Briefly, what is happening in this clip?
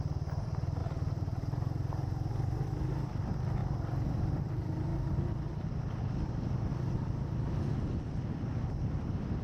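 Motorcycle engine running steadily under way, a low continuous drone whose pitch rises and falls slightly.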